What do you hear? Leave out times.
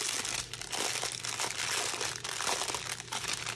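Thin clear plastic bags of pre-packaged diamond painting drills crinkling and rustling as they are handled, in uneven spurts of crackle.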